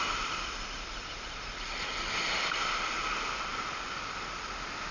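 Small ocean surf breaking and washing up a sandy beach in a steady wash, with some wind noise on the microphone.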